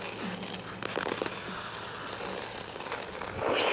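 Thick lake ice cracking under a skater: a quick cluster of sharp snaps and pings about a second in. Near the end a loud rushing scrape about a second long covers everything else.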